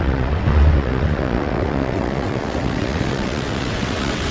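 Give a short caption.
Surf washing onto a beach, a steady rush of waves, with wind buffeting the microphone and adding a low rumble.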